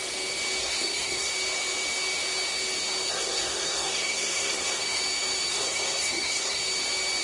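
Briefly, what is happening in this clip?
Steady machine whir of a running electric motor: an even rushing noise with a low hum and several fixed high-pitched whines on top, unchanging throughout.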